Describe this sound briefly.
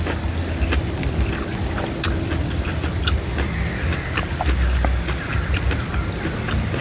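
Steady, high-pitched insect drone running without a break, with a few small faint clicks scattered through it.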